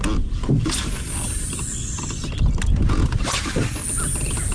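Fishing reel and tackle handled in a kayak: scattered sharp clicks and knocks, with a faint high whir of the reel twice.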